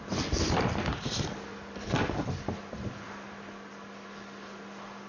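Cotton pad scrubbing across the glass face of an iPhone 6S LCD panel to clean off residue, with a sharp knock about one and a half seconds in and a few lighter knocks after it. A steady low hum runs underneath.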